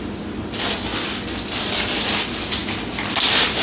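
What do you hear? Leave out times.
Rustling and handling noise.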